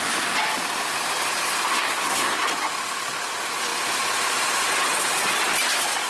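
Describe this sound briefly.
Autocar ACX garbage truck's engine running steadily while its Heil Durapack Python automated side-loader arm lifts and tips a 64- or 96-gallon recycling cart into the hopper. Several knocks and clatters sound from the arm and cart as it dumps.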